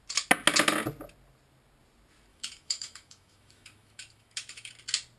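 Metal clicks and clacks of a Rock Island Armory GI M1911A1 .45 pistol being handled: a loud run of clacks just under half a second in, then scattered lighter clicks, as a fully loaded magazine is seated and the slide worked to test whether the top round hangs up on feeding.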